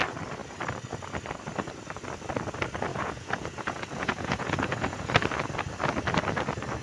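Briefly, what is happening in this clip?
Riding noise from a moving motorcycle: wind rushing and buffeting on the microphone, with irregular crackles and no clear engine note.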